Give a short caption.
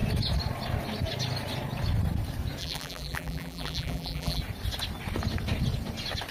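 Stiff paper rustling and creasing as an origami fidget toy is folded by hand, with faint crinkles and clicks.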